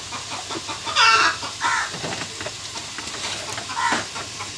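Domestic chicken clucking in a few short calls, the loudest just over a second in.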